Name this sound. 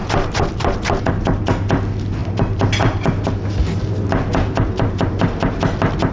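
knife chopping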